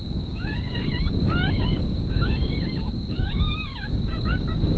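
Coyote yips and short howls, a string of rising and falling calls, over wind rumbling on the microphone.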